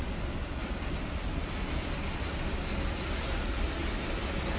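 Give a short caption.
Intermodal container freight train rolling past behind a class 37000 electric locomotive, with a steady rumble of wheels on rail.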